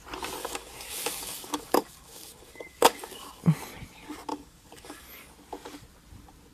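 Handling noise from inside an Eta Neptun vacuum cleaner's red plastic housing as wires and their connectors are pulled and moved: scattered clicks, knocks and plastic rustling, the sharpest click about three seconds in.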